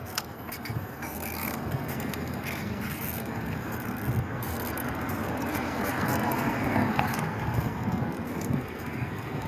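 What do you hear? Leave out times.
Street traffic noise heard from a bicycle.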